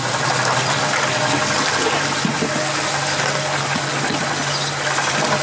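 Twin 115 hp outboard motors running with a steady low hum, with water rushing along the hull and a few small knocks.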